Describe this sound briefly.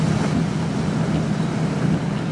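Wind buffeting the microphone with a low, rumbling noise.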